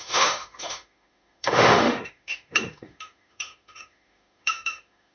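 Metal kitchen utensils clattering and clinking as they are handled: a few rattling rushes in the first half, the loudest about one and a half seconds in, then a string of about eight short ringing clinks.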